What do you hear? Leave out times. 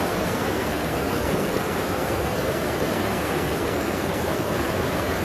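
Creek water flowing and rushing over its bed, a steady, unbroken rush.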